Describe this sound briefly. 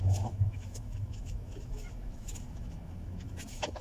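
Scattered clicks and knocks of plastic clothes hangers and a long hanging pole against the clothesline as laundry is hung.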